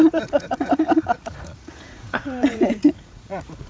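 People laughing at the punchline of a story, in two bouts of voiced laughter with a short lull between them.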